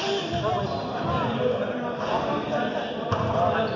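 Indistinct voices echoing in a gym hall, with a couple of sharp knocks of badminton rackets hitting the shuttlecock, the louder one about three seconds in.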